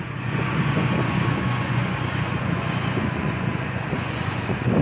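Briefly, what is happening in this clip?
Motorcycle engine running while riding, with road and wind noise.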